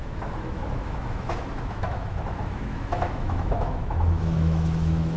Soundscapes > Urban
AMBTraf Very Busy Traffic Underpass Intermittent Rhythmic Clicking and Thuds from Structure HushAndHarmony
Field recording in an underpass. Dynamic traffic sounds and yeah the title is pretty descriptive. Recorder: ZoomF3 Microphone: Clippy em272 stereo pair enjoy!